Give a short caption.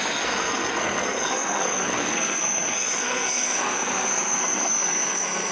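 Sikorsky S-64 Air-Crane helicopter flying close by, its twin turbine engines whining on one high steady tone that drifts slightly lower over the dense noise of the engines and rotor.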